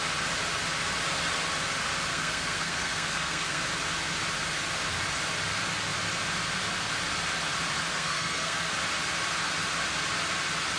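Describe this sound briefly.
Large sawmill band saw and its log carriage running, a steady loud mechanical noise.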